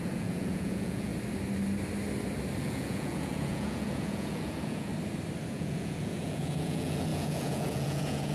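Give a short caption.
Engine noise.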